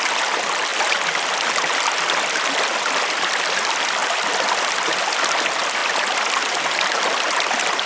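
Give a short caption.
Steady running water, like a small stream, as an even hiss with no breaks or pitched tones.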